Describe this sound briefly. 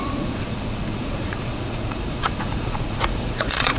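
A single shot from a Diana 54 Airking Pro spring-piston air rifle: a sharp report with a brief metallic ring.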